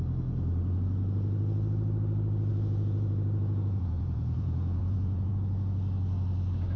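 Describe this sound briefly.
An engine running steadily under way.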